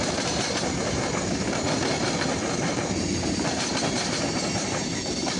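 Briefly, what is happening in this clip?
Norfolk Southern manifest freight cars rolling past close by: a steady, loud rumble of steel wheels on rail, with clickety-clack from the wheels crossing rail joints and switches and a faint steady high ring underneath.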